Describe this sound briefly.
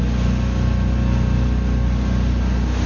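Motorboat engine running steadily at speed, with rushing water and wind on the microphone.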